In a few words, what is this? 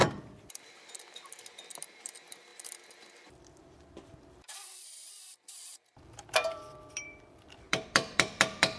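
ratchet wrench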